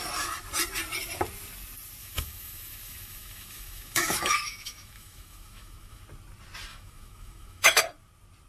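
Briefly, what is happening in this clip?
Pancake frying in a pan of browned fat, a faint steady sizzle that dies away in the later part.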